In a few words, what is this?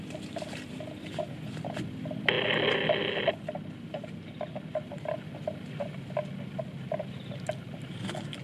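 water buffalo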